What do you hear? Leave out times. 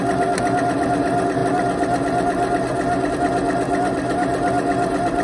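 Janome 1050DC computerized sewing machine stitching a one-step automatic buttonhole with the R buttonhole foot.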